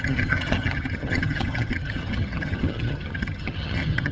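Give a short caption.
Mountain bike riding over a dirt singletrack, heard from a camera mounted on the bike: wind noise on the microphone with tyre noise and irregular rattles and clicks from the bike over bumps.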